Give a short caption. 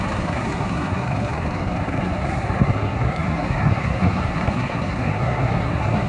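Scania K360 coach's diesel engine pulling away and driving off.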